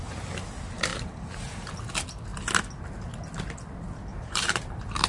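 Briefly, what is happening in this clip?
Blue Bay Shepherd chewing raw food with open-mouthed bites, giving a string of sharp crunches at irregular intervals.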